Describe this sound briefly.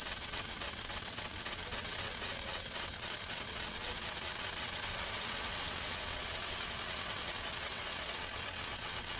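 Galvo laser marking machine at work engraving wood: a steady high-pitched whine over a faint hiss.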